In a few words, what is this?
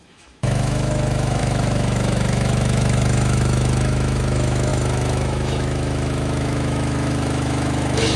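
milk cart motor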